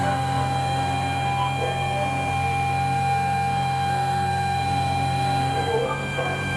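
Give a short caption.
M109A6 Paladin self-propelled howitzer heard from inside the turret.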